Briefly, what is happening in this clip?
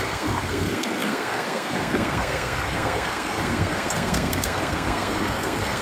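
Steady rush of a stream flowing, with a few faint clicks.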